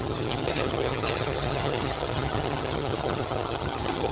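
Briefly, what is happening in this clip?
Motorcycle ridden slowly through a busy street: the low, steady rumble of the bike with wind buffeting the microphone and street bustle behind.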